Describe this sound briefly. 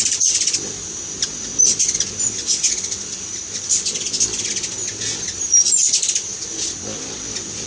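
Hummingbirds chattering.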